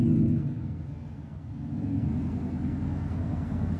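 Motor vehicle engine running nearby, a steady low hum that eases off about one and a half seconds in, then builds again.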